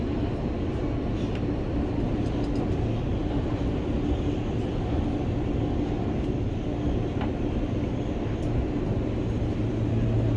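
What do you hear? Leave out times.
Interior of an R160B subway car with Siemens propulsion: the train's steady running rumble and hum as it comes into a station.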